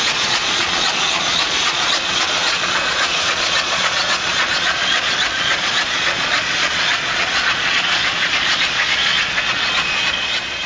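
SNCF 141 R Mikado (2-8-2) steam locomotive moving off with its train: a steady loud hiss of steam over the rumble and clatter of the wheels on the rails.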